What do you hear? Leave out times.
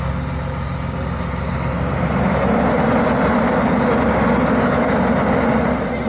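John Deere 948L skidder's diesel engine running.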